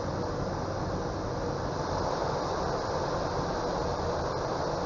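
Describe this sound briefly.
Cessna 208 Caravan's PT6A turboprop engine and propeller running at low power, with steady wind and airframe noise through the final approach and landing.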